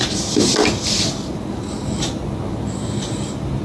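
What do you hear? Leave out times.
Pencil scratching on drawing paper and an eraser rubbed quickly back and forth over it in a run of short strokes, with a couple of sharp knocks.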